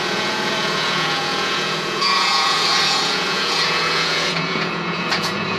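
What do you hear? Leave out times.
Woodworking in a furniture workshop: a power tool works the wood with a steady running hum.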